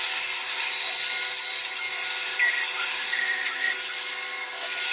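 Bandsaw ripping a thin slice off a wooden block: a steady hiss of the blade cutting wood over a high, even whine from the saw, which cuts off suddenly near the end.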